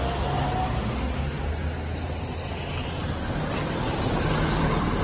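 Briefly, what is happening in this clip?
Steady low rumble of an idling truck engine, mixed with the hum of road traffic passing.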